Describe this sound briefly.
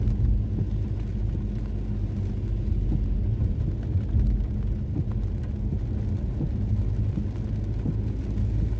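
Steady low rumble of car traffic on wet streets in the rain, with scattered ticks of raindrops.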